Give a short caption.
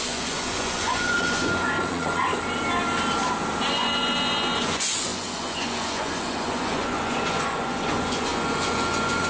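Inside a Hiroshima Electric Railway 800-series streetcar, the tram running with a steady whine over rumbling wheel and rail noise, very noisy throughout.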